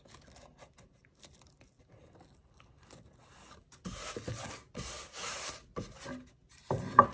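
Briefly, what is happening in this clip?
Thin tissue paper rustling and crinkling as hands fold and press it around the edge of a wooden tray, in scattered soft bursts.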